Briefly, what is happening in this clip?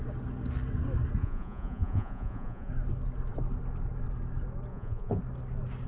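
A steady low engine hum, like a boat motor idling, under wind and water noise, with a few sharp knocks.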